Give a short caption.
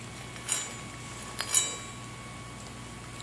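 Small dog eating dry kibble from a stainless steel bowl: scattered crunches and clinks of kibble and muzzle against the metal.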